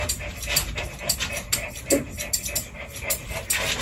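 Thinning shears snipping at a small dog's tail fur: faint, quick clicks about four a second, with a short low sound about two seconds in.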